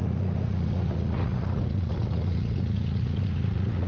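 Yamaha MT-15's single-cylinder engine running at a steady cruise through an Akrapovic aftermarket exhaust with its dB killer taken out.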